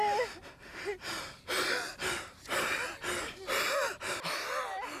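A man gasping for breath again and again, short strained gasps broken by brief groaning cries, a sound of sudden pain and distress.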